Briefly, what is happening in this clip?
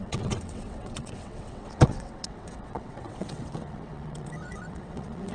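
Car cabin noise as the car rolls to a stop, with scattered clicks and light rattles.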